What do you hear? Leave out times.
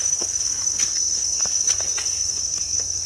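A steady, high-pitched insect chorus: one unbroken buzz throughout, over a low rumble, with faint scattered clicks and rustles.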